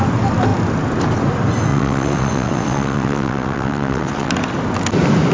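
Steady low rumble of road traffic. About four and a half seconds in it gives way to louder wind buffeting the microphone.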